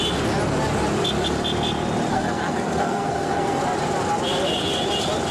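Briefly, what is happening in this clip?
Busy roadside street noise: motor traffic running steadily with short vehicle horn toots several times, over people talking nearby.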